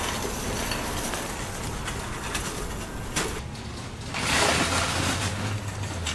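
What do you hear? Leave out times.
Outdoor parking-lot ambience.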